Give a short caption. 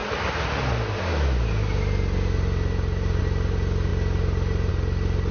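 BMW Z3 running through an Eisenmann sports exhaust, heard at its twin tailpipes.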